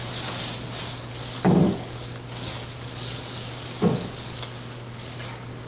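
Paint roller on an extension pole rolling wet paint over a wall: a faint sticky, sizzling swish that comes and goes with each stroke. Two short thuds land about one and a half seconds in and about three and a half seconds in, over a steady low hum.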